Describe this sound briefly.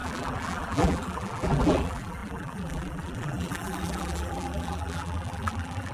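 Road traffic passing.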